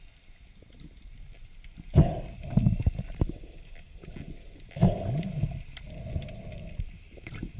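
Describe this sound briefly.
Underwater sound picked up by a diver's camera.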